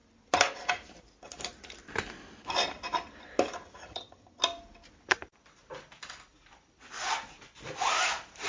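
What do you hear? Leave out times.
Hard plastic roller-blind brackets being handled and fitted: a string of sharp clicks and knocks.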